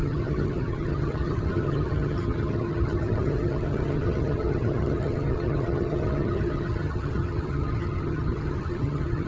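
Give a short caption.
A river ferry's engine running steadily while the boat is underway: a constant low rumble.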